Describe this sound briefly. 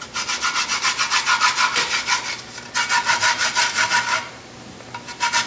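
Orange peel being zested.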